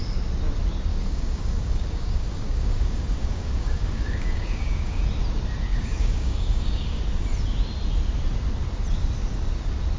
Court-St.-Étienne, Belgique - The forest
Very quiet ambience in the forest. Wind in the trees, birds, silence.